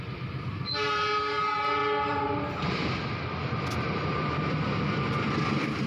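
Diesel locomotive's air horn sounding one long blast of about two seconds, starting about a second in, as the train approaches. Under it and after it, the locomotive's engine and the train's wheels on the rails make a steady rumble that builds slightly as it draws near.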